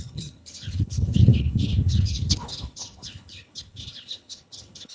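Small birds chirping over and over, quick high calls. About half a second in, a louder low rustle lasts a second or so.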